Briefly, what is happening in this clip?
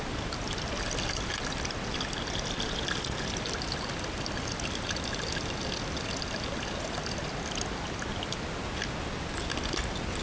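Water gurgling in a plastic bottle dipped under the lake surface.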